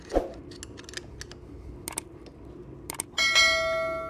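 Light clicks of vice grips and a screwdriver on the steel frame of a hydraulic floor jack. About three seconds in comes a sharp metallic clank and a ringing twang that dies away over a second or so, as the jack's return spring is pushed off its mount.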